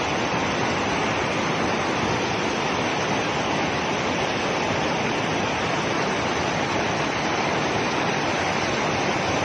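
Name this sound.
floodwater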